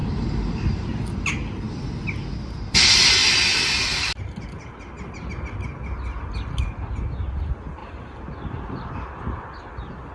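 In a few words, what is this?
train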